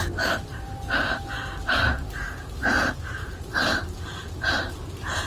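A person breathing heavily and fast, one short breath about every half second.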